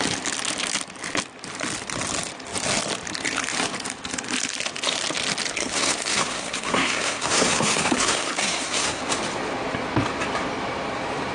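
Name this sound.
plastic wrap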